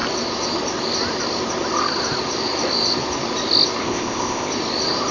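Night insect chorus: a steady high-pitched cricket trill with brighter pulses every second or so, and short lower calls at intervals.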